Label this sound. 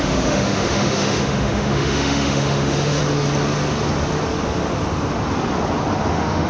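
vehicle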